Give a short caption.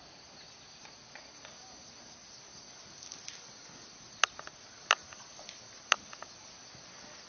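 Steady high-pitched drone of summer insects.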